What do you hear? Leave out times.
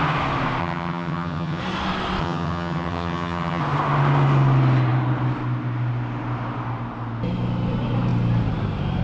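Performance cars accelerating past one after another.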